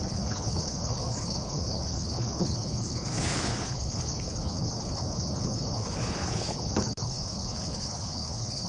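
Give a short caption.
Steady chorus of insects trilling in a continuous high-pitched band.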